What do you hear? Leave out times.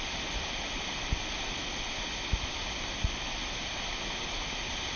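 Mountain stream water rushing steadily, with scattered low thumps throughout.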